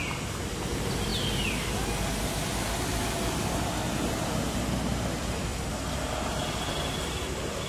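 Steady low outdoor background rumble, with two short whistled bird calls sliding steeply downward about half a second and a second in.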